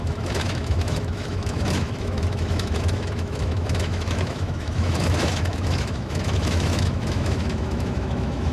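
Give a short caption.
Engine and road noise of a moving vehicle heard from inside its cab: a steady low rumble.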